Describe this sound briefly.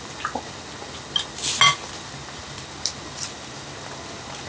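Scattered light clicks and taps of metal tongs and chopsticks against a pan of simmering bulgogi and serving dishes.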